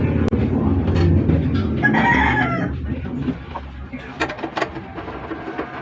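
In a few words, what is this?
rooster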